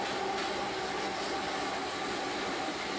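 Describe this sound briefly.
Union Pacific diesel locomotives running light across a steel girder bridge, with a steady engine drone.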